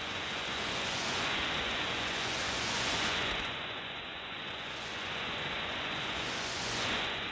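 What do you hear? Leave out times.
Shortwave AM receiver hiss and static, the 6185 kHz broadcast faded down into the noise.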